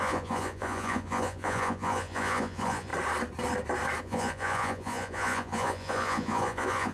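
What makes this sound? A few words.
hand plane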